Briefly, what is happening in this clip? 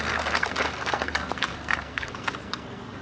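Crowd applauding, many hands clapping at once.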